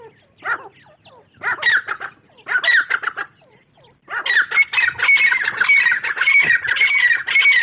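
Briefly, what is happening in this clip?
Francolin calling: a few separate calls.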